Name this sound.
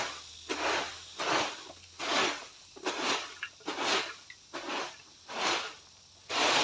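scraping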